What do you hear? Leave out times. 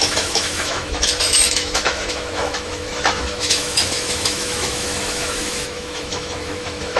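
Kitchen food-preparation handling: scattered light taps and rustles.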